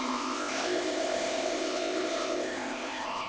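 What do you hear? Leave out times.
Sport motorcycle engines revving hard at a drag strip, pitch rising and falling again and again as they launch and accelerate.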